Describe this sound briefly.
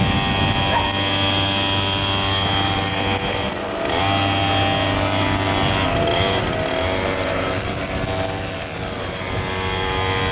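Backpack leaf blower running steadily. Its pitch dips and comes back up a few times as the throttle is eased off and opened again.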